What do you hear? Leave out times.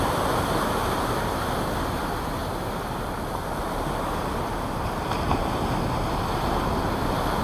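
Ocean surf breaking and washing up the beach in a steady rush.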